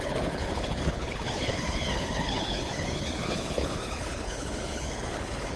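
The electric motor of an RC crawler truck whining faintly as it creeps along a muddy trail, its pitch wavering up and down with the throttle, over a low steady rumble of wind.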